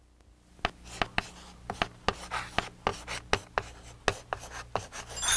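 Chalk writing on a blackboard: quick taps and short scratching strokes, starting about half a second in. A bright chime rings out right at the end.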